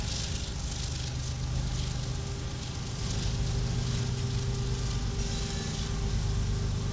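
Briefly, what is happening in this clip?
Union Pacific diesel freight locomotives, an EMD SD70ACe and GE units, passing close by with their engines running as a steady low rumble.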